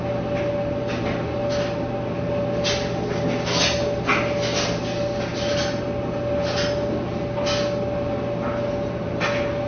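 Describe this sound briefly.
A hand stroking a German Shepherd's fur, giving irregular short brushing rustles, over a steady machine hum with a constant tone.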